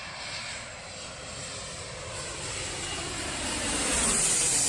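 A twin rear-engined jet airliner on landing approach with its gear down, passing low overhead. Its jet engine noise builds steadily and is loudest near the end, with a strong high hiss.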